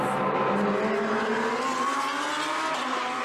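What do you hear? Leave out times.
GT3 race car engines under hard acceleration, their note climbing steadily in pitch.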